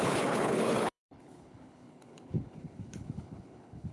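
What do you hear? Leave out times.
Wind buffeting the microphone over the rush of water past a sailing catamaran's hull.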